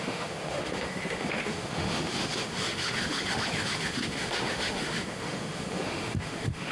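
A metal fork scraping and cutting through a tamale on a glazed clay plate, a soft rapid rasping, with three dull thumps near the end.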